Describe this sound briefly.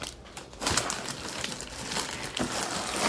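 Cellophane wrap being torn off a trading-card value box and foil card packs crinkling as they are handled, with a couple of soft knocks.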